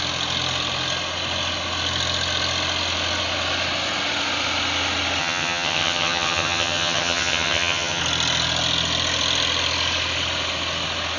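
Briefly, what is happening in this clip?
Diesel engines of a backhoe loader and a Massey Ferguson 7250 tractor running steadily.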